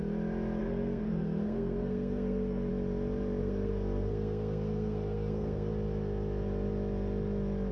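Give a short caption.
Polaris RZR side-by-side engine heard from inside the cab, driving under throttle.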